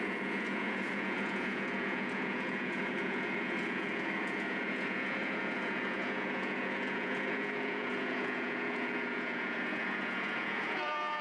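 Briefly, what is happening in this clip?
Lionel Legacy Union Pacific ES44 model diesel locomotives' onboard sound system.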